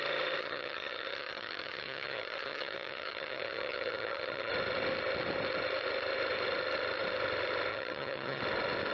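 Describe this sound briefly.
Motorcycle engine running steadily as the bike rides along at low speed, picked up by a bike-mounted camera.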